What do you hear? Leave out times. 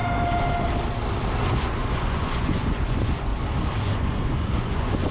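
Wind buffeting the microphone over the steady running of a Honda Super Cub C125's single-cylinder 125 cc engine on the move.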